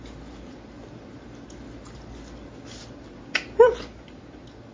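A click, then a short, high-pitched yelp-like whine about three and a half seconds in, over faint low room noise.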